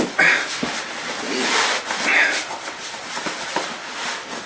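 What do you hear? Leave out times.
Sleeping bag and its fabric stuff sack rustling and swishing as the bag is pressed down by hand and the sack is cinched shut.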